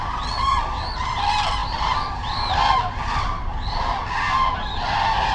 GRUES CENDRÉES EN MIGRATION NOCTURNE SAINT PIERRE DU MONT - 63 Rue Jules Ferry, 40280 Saint-Pierre-du-Mont, France - GRUES CENDRÉES DANS LA BRUME
Extraordinaire théâtre des oreilles que ces Grues Cendrées en pleine migration qui passaient ce soir là par Saint Pierre du Mont à proximité de Mont de Marsan. Le brouillard est établie, comme une brume, et seuls leurs chants sont présent et même très présent! Spectacle sublime et incroyable dans un cadre urbain!
Nouvelle-Aquitaine, France métropolitaine, France